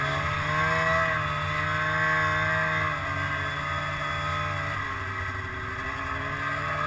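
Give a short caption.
The two-stroke twin engine of a 2002 Arctic Cat ZR 800 snowmobile running under way, heard from the rider's helmet. Its pitch rises and falls again and again as the throttle is worked, over a steady rushing noise.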